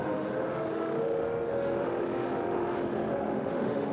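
Late model stock cars' V8 engines running at racing speed around the oval: a steady loud engine drone whose pitch falls slowly.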